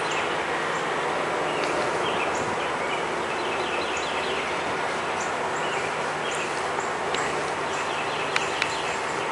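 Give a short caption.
Small woodland birds chirping and trilling, many short high calls over a steady background hiss.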